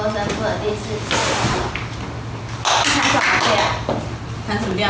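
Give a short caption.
Soft talking.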